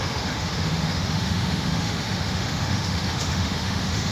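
Engines of waiting CNG auto-rickshaws idling with a steady low hum.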